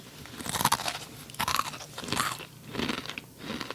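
Chewing a mouthful of dry, crispy Baby Star garlic-flavour ramen noodles, crunching about five times at a steady pace, a little faster than one crunch a second, starting about half a second in.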